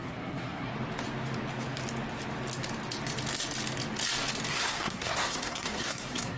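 Foil wrapper of an Upper Deck Goodwin Champions trading-card pack being torn open and crinkled by hand, crackling from about halfway through. A steady low electrical hum runs underneath.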